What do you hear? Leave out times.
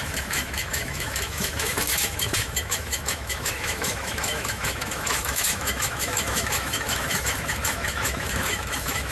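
Antique stationary gas engines running.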